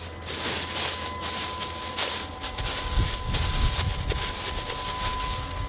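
Clear plastic bag crinkling and rustling as it is handled and pressed into a hole in loose dirt, with a low rumble about halfway through.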